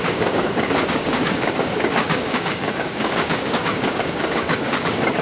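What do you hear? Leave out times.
Amtrak Silver Star passenger train at a grade crossing.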